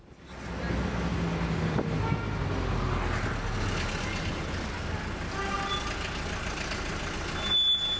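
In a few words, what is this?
traffic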